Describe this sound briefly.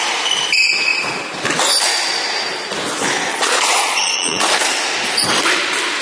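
Squash rally: repeated sharp thuds of the ball struck by rackets and hitting the court walls, with short squeaks of shoes on the wooden floor.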